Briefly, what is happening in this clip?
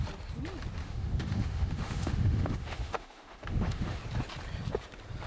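A group walking on a dirt trail.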